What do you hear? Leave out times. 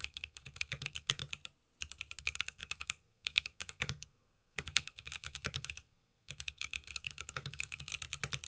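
Fast touch-typing on a Linworks Whale custom mechanical keyboard with an acetal (POM) case, Koala switches and POM Jelly keycaps.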